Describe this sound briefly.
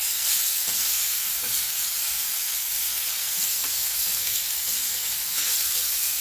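Ground beef sizzling in a dark steel frying pan, stirred and scraped with a wooden spatula as the spice mix is worked in. A steady frying hiss runs throughout, with irregular short scraping strokes.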